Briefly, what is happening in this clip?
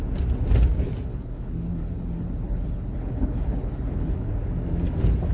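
Car driving slowly along a narrow country lane, heard from inside: a steady low engine and road rumble with occasional knocks and bumps from the uneven surface.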